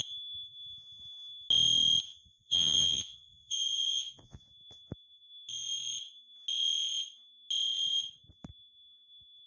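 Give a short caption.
EST Genesis weatherproof horn sounding a high-pitched fire alarm evacuation signal in the temporal-three pattern.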